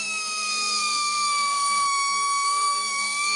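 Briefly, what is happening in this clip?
Makita trim router running at high speed with a high-pitched whine. The whine sags in pitch while the bit cuts grooves into the wood block and climbs back when the cut eases, a couple of times over.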